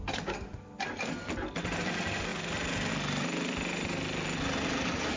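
Industrial programmable pattern sewing machine (DEMATRON DM-2210) stitching through a webbing strap: a few separate clicks, then a rapid, steady needle chatter from about a second in as it runs up to full stitching speed.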